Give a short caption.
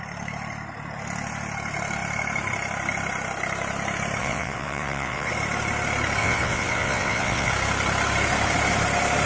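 Eicher 380 40 HP tractor's diesel engine running under load as it pulls a rotavator through wet paddy-field mud.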